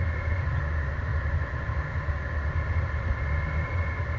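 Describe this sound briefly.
Airflow buffeting the camera's microphone in flight under a tandem paraglider, a steady low rumble that swells and eases. A faint steady whine sits above it throughout.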